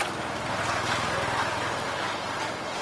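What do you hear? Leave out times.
Steel wok spatula scraping and knocking against a carbon-steel wok.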